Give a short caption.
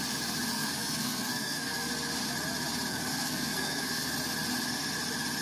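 SDLG crawler excavator's diesel engine running steadily as the machine digs soil, with a steady high-pitched whine over the engine note.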